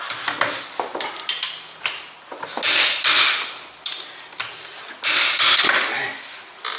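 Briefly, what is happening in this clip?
Metal hand tools and car parts being handled.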